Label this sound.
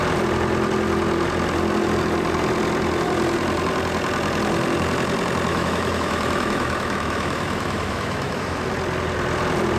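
tractor engine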